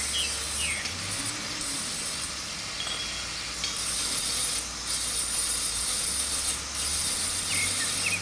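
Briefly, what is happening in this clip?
Electric angle grinder cutting steel pipe: a steady, hissy grinding that dips for a moment again and again as the disc eases off the metal.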